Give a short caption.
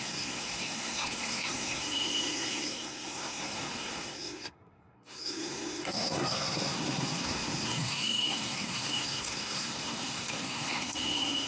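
Power drill boring through a seized steel suspension nut, the motor running steadily under load to weaken the nut so it can be split off.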